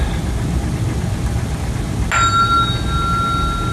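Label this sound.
tuning fork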